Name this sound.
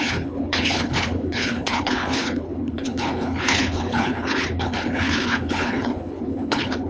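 stirring spoon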